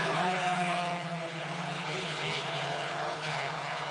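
Racing motorcycles' engines, several at once, revving hard with their pitch rising and falling as they accelerate and shift.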